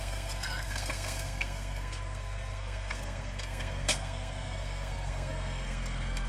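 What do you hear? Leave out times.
Tractor diesel engine running steadily while powering a hydraulic timber crane that loads brush onto a trailer, with a steady whine over the engine drone. A few sharp knocks cut through.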